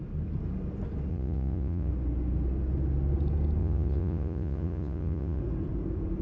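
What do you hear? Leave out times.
Car driving on city streets: steady engine and road rumble.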